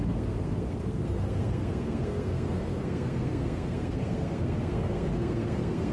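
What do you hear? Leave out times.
Low drone of heavy road traffic on the bridge overhead, with the engines of big trucks and buses passing.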